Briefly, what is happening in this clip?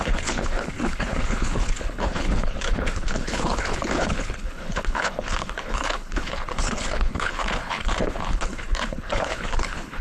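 A mountain bike ridden over a rough, rocky trail covered in dry leaves: tyres crunching through the leaves and over rock, with the bike rattling and knocking over the bumps.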